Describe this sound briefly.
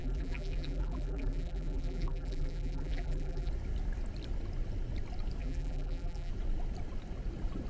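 Aquarium air bubbler running: a steady stream of bubbles rising and breaking at the water surface, a continuous trickling with many tiny pops.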